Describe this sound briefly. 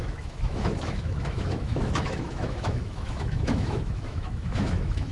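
Small boat moving slowly on choppy water: waves slapping and splashing against the hull, with wind buffeting the microphone and a steady low rumble.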